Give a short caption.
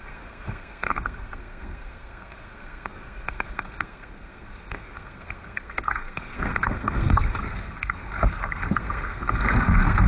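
River water rushing and splashing against the bow of a kayak as it runs a small rapid, heard close up from the bow.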